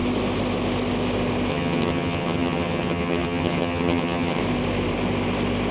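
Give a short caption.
Kubota tractor's diesel engine running steadily, held at about 1500 rpm.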